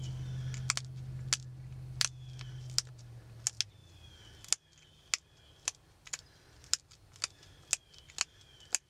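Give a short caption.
Pressure flaking a stone arrowhead.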